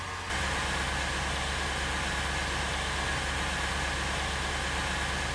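A car engine running steadily, stepping up louder about half a second in and then holding an even low drone.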